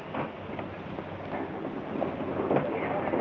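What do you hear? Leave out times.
Horse-drawn stagecoach starting off.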